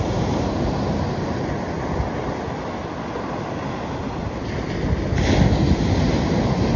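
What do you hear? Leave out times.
Small ocean waves breaking on a sandy beach and washing up the shore.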